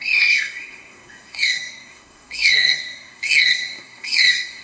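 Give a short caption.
Philippine eagle calling.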